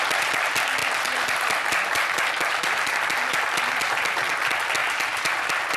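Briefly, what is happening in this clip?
Audience applauding.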